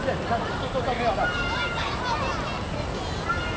Skates field, Many children are learning skates
Zoom H2n MS+XY